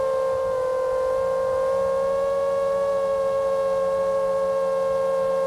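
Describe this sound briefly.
Five-inch FPV quadcopter's four T-Motor F60 Pro II 2207 2500KV motors with tri-blade props, whining steadily at a gentle cruise throttle, heard from the camera on board.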